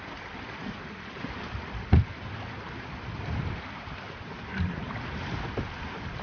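Water rushing and splashing along the hull of a Schock 23 sailboat under way in choppy water, as a steady wash of noise. A single loud thump comes about two seconds in, with a few fainter knocks later.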